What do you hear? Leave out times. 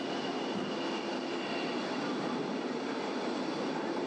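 New York City Transit R-143 subway car (Kawasaki, 2001) running along the rails with Bombardier MITRAC traction motors, a steady loud rumble under high-pitched motor whine.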